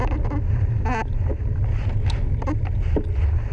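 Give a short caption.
Mountain bike rattling and clattering over rough trail under a heavy low rumble of wind on the rider's camera microphone.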